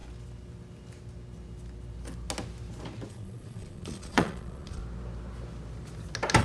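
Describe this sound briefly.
Dodge Charger's trunk being popped open.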